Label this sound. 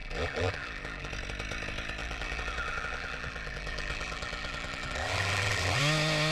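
chainsaw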